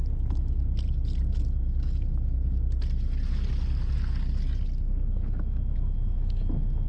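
Seawater from a bucket hauled up on a rope poured into a plastic tub, splashing for about two seconds near the middle, with a few knocks and clicks around it. The boat's engine runs with a steady low drone underneath.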